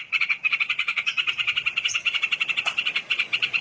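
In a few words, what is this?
animal call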